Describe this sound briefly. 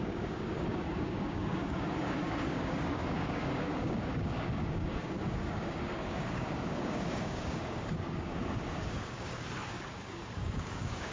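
Wind rushing over an outdoor microphone.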